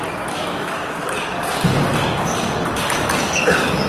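Table tennis balls clicking off bats and tables, many short ticks from several tables in play, over the hubbub of a sports hall, with a thud about one and a half seconds in.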